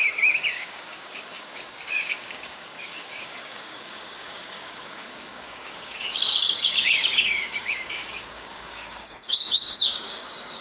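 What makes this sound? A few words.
bird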